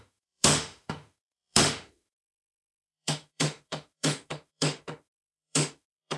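Wooden mallet striking the butt of a wooden file handle, driving the handle onto the file's tang. A series of hollow knocks: about five spaced blows, a pause of about a second, then about ten quicker blows.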